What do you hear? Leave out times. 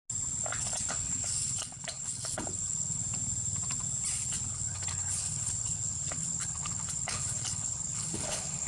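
Steady high-pitched drone of insects.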